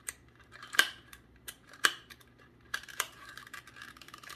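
A small clear plastic accessory case or bag being picked at by hand. It is taped shut. A few sharp clicks come about a second apart, then a quicker run of small ticks and crinkles from about three seconds in.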